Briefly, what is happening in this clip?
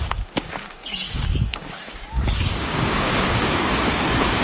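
Footsteps on a dirt forest trail: irregular soft thuds.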